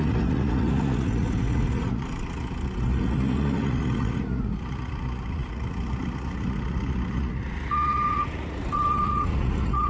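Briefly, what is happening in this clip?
Mahindra EarthMaster SX backhoe loader's diesel engine running under load as it works soil with its front loader bucket, its sound rising and falling.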